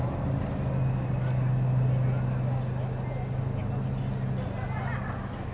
Rethymno, Crete, old harbour soundscape
Rethymno, Greece, 29 April 2019